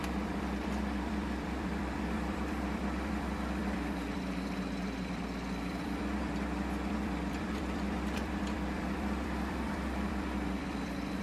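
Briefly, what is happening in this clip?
Bobcat E10 mini excavator's diesel engine running steadily.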